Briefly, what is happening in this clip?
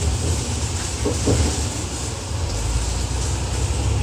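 New World First Bus double-decker 6017 under way, heard from the upper deck: a steady low engine drone with road rumble.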